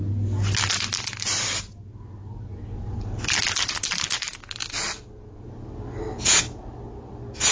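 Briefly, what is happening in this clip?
Aerosol marble-effect spray paint can sprayed in about a dozen short hissing bursts, some long and some brief taps.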